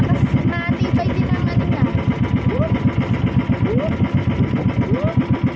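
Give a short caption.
Outrigger boat's engine running steadily with a fast, even throb, with brief snatches of voices a few times.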